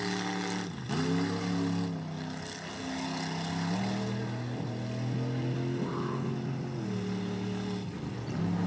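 One-ton Chevy step-side mud truck's engine running hard and revving, its pitch rising and falling. The pitch drops sharply twice, once about a second in and once near the end, as the driver shifts without lifting off the throttle.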